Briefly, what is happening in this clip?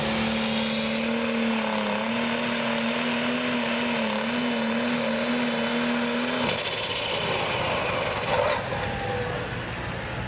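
Turbocharged diesel engine of a Super Stock pulling tractor revving in pulses on the hook, its pitch slowly climbing.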